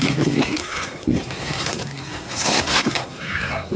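Leopard tortoises chewing and tearing mulberry leaves: soft, irregular crunching and leaf clicks.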